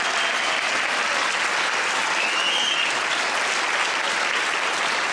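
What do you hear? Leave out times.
Audience applauding, a dense steady clapping that keeps up without a break.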